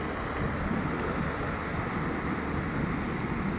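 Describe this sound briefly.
Wind buffeting the microphone with road rumble from a fast-moving electric scooter; a steady, low, gusting rush.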